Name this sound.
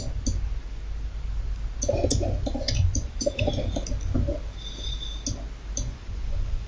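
computer mouse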